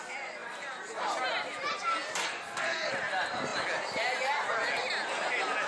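A crowd of people chattering, many voices talking over one another, with one sharp snap a little over one and a half seconds in.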